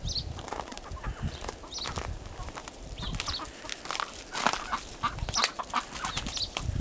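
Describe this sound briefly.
Chickens clucking.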